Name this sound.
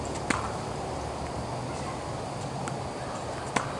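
tennis racket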